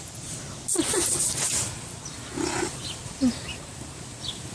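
A Siamese-type cat brushing against the phone: about a second in, close rustling and scraping of fur on the microphone for under a second, then two short, soft cat chirps.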